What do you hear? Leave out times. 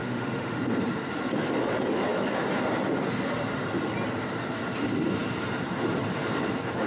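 JR West Special Rapid electric train running at speed, heard from inside behind the cab: wheels knocking over rail joints and points in irregular clusters, over a steady running rumble with thin steady high tones.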